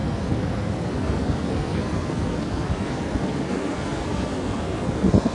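Sea surf washing over shoreline rocks, a steady hiss of breaking and draining water, with a few low rumbles of wind on the microphone near the end.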